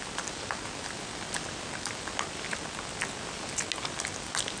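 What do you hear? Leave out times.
Japanese Chin puppy chewing and biting a broccoli floret.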